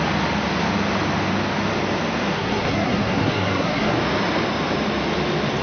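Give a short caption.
KiHa 185 diesel railcar engines running loudly and steadily at a station platform as the limited express readies to leave.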